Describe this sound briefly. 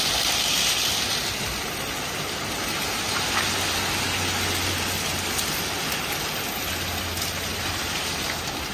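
MacNeil tunnel car wash running: tall vertical side brushes spinning against a car amid water spray and machinery, a steady rushing noise.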